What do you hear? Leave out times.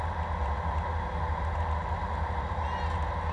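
Steady cabin drone of an Airbus A319 in flight: engine and airflow noise heard through the window seat, deep and even.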